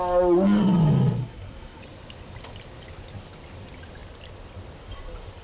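A tiger giving a single short vocal call, about a second and a half long, wavering and then dropping in pitch at the end.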